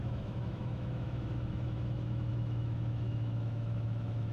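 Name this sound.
bus engine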